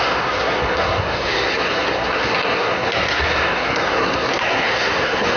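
Ice hockey play in an indoor rink: skate blades scraping and carving on the ice under a steady arena hubbub, with a few sharp clacks of sticks and puck, one at the very start, one about three seconds in and another about four and a half seconds in.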